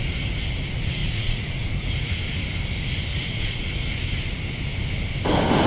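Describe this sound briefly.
A steady low hiss with faint high tones.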